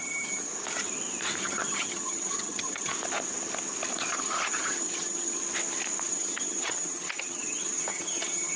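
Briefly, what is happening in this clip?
A steady high-pitched chorus of insects, crickets by the sound, with scattered sharp clicks and taps.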